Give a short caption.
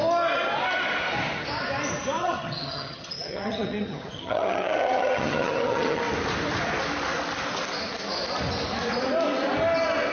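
A basketball bouncing on a gym floor during play, with players and spectators talking and calling out. It echoes around a large gym.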